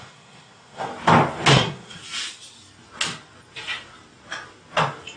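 A string of sharp clicks and knocks at uneven spacing, about a dozen in all, the loudest pair about one to one and a half seconds in.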